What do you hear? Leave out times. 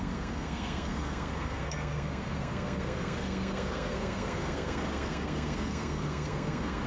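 Steady rumble of passing road traffic and general street noise.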